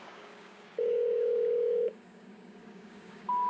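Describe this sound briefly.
Telephone ringback tone.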